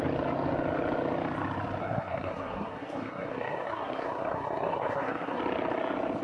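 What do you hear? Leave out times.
Grumman FM-2 Wildcat's Wright R-1820 nine-cylinder radial engine and propeller during a low pass.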